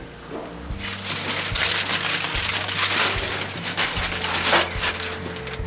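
Aluminium foil crinkling and rustling as it is spread and smoothed over a braai grill, a busy crackly run of a few seconds with a few sharper crackles.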